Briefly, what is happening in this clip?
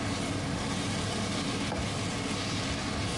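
Pork and beef pieces with onions and spice powder sizzling as they fry in a non-stick pot, stirred constantly with a spatula so the masala does not stick, over a steady hum.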